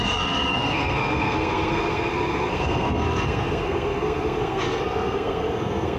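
New York City subway train pulling away and receding, its electric traction motors whining in tones that shift in steps over the rumble of the cars. The sound gradually fades as the train moves off.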